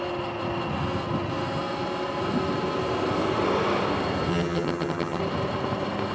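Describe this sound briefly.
Sur-Ron electric dirt bike's motor and drive whining while riding.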